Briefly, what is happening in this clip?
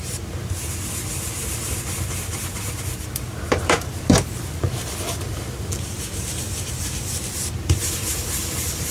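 Round ink blending brushes swishing and dabbing ink onto cardstock in soft rubbing strokes.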